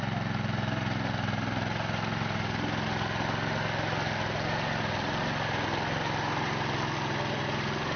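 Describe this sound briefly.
Small engine of a walk-behind rotary tiller running steadily under load as it tills wet mud, with an even low hum.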